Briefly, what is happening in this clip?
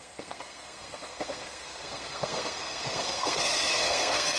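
A train passing. Its sound grows from faint.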